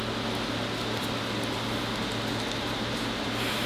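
Steady low hum and hiss of room air conditioning running.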